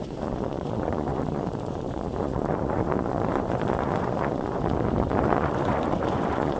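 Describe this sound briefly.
Wind buffeting the microphone of a camera on a moving mountain bike, growing louder as the bike picks up speed, with the bike rattling and knocking over the rough track.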